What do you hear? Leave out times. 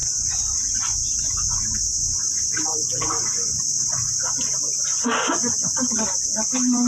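Steady high-pitched chorus of insects, unbroken throughout.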